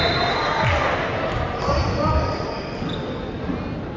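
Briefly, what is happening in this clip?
A basketball being dribbled on a hardwood court, repeated bounces, mixed with players' and spectators' voices, all echoing in a large sports hall.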